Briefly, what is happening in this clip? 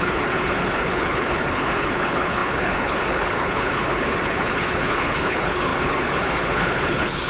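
Alsthom AD24C diesel-electric locomotive idling steadily.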